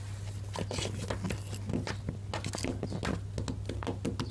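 Plastic Schleich toy horse figures being walked along a wooden floor by hand, their hooves tapping in a string of irregular light clicks that starts about a second in, over a faint steady low hum.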